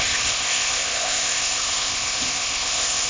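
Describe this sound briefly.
Chicken and chopped onion frying in oil in a pot, a steady sizzling hiss, stirred now and then with a wooden spoon.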